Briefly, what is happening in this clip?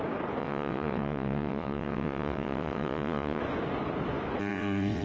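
A jet airliner's engines rumble steadily in a steep climb.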